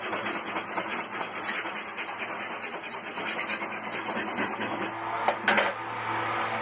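Hacksaw cutting through a metal glass-door sliding channel with quick back-and-forth rasping strokes, which stop a little past halfway. A loud clatter of metal follows about five and a half seconds in, and a lighter knock near the end.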